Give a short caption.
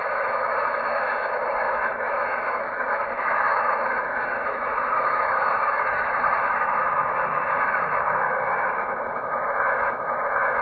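Steady roar of a Boeing 737's twin jet engines on the runway at takeoff power, heard from a distance through a phone microphone.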